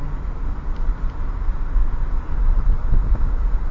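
Steady, loud low rumble of a car driving along, heard from inside the cabin, with road and wind noise.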